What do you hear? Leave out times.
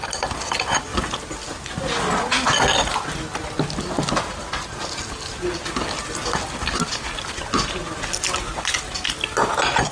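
Two people eating by hand: chewing and mouth sounds, with scattered sharp clicks of a metal spoon against ceramic bowls and plates.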